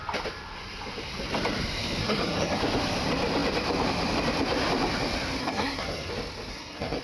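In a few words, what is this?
train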